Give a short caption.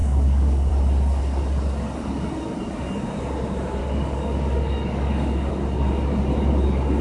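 Fire trucks' engines running stationary, a steady low rumble.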